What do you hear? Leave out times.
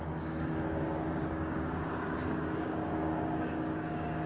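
Steady drone of a distant engine.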